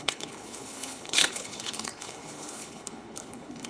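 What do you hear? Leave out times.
Crinkling and rustling of packaging as board-game cards are handled.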